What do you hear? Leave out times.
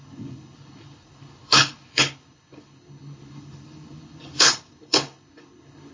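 Small brass clasp latches on a wooden box clicked by hand.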